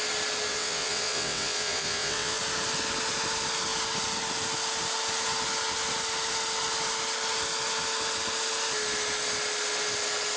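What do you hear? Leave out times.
Corded electric drill, mounted horizontally as a mini lathe, running steadily with a constant motor whine while a long bit drills into a pine block.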